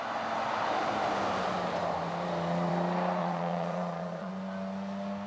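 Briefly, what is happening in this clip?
Mercedes-Benz 190 (W201) hillclimb race car's engine revving hard under acceleration.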